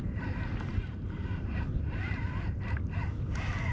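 Wind buffeting the microphone on the open water, a steady low rumble with faint wavering tones above it.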